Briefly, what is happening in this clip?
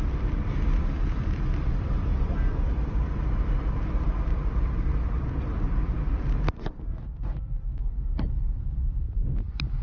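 Car driving in slow traffic, heard from inside the cabin: a steady low rumble of engine and road noise.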